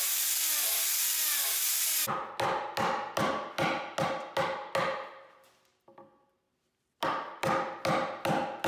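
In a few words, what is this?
angle grinder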